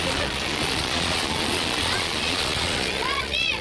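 Sea surf washing in around people wading in shallow water, a steady rush with wind rumbling on the microphone. Short high-pitched voice calls rise over it near the end.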